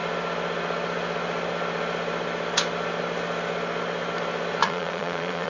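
Film projector running with a steady mechanical hum. Two short sharp clicks come about two and a half and four and a half seconds in.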